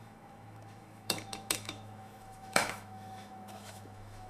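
A metal spoon and cocoa tin being handled: three light clinks in the second second, then one louder clink with a short ring as the tin is set down on the countertop. A steady low hum runs underneath.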